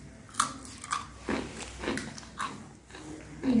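A crisp baked cheese stick being bitten and chewed, with about five sharp crunches spread over a couple of seconds.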